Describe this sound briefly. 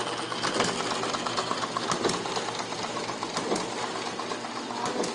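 Small air-cooled model hit-and-miss engine, built from an air compressor, running and driving a little drill press through a sewing machine belt.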